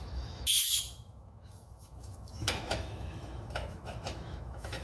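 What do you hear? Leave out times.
Scattered metallic clicks and taps from a socket ratchet on a long extension as the mower's oil drain plug is turned back in and snugged.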